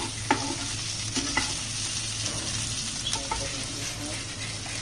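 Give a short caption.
Slotted metal spatula stirring and scraping chicken pieces, onion and green chillies around a nonstick frying pan while the oil sizzles: irregular scrapes and taps on the pan over the sizzle. A steady low hum runs underneath.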